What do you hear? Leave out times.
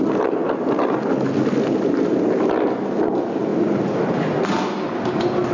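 Electric stirrer running in a stainless steel calf-milk mixing tank, churning milk replacer into a vortex with a steady whirring, sloshing noise. Several knocks sound over it.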